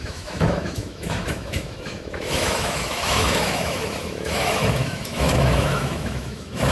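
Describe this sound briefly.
Irregular knocks and clattering on corrugated steel roof decking.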